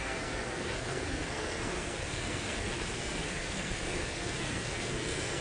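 Steady rushing, hissing noise with no distinct events, much like running or splashing water.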